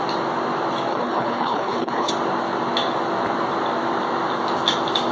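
Steady background hiss with a faint hum, and several light clicks at irregular intervals.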